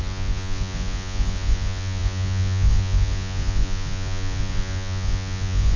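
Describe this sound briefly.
Steady noise: a constant hiss over a heavier low rumble, with no distinct knock, footfall or call standing out.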